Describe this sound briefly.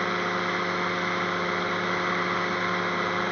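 Rotax 582 two-cylinder two-stroke engine of a Buckeye powered parachute running steadily.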